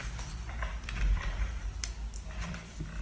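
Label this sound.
eraser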